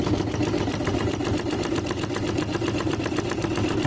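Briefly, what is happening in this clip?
Yamato ordinary straight-stitch sewing machine running at a steady speed, stitching through denim with a rapid, even clatter of the needle strokes. It is the test run after resetting the hook timing, and it sews without skipped stitches.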